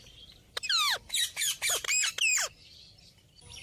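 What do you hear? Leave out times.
Indian ringneck parakeets giving repeated high-pitched calls in short bursts.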